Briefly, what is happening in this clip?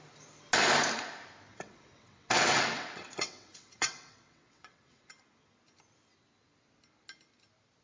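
Hammer blows on a steel punch set in the bore of an automatic washing machine's transmission housing.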